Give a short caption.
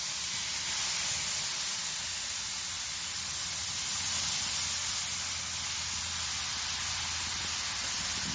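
Water boiling off a very hot cast iron griddle on a gas grill, a steady hissing sizzle as it flashes to steam, with a steady low hum underneath.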